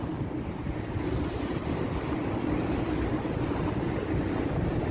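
Steady noise of surf breaking on a sandy beach, mixed with wind on the microphone.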